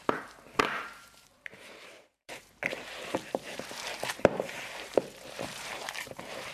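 A plastic-gloved hand kneading and squeezing a yellow bean and flour mixture in a bowl: irregular squishing and crunching with sharp little taps, breaking off briefly about two and a half seconds in.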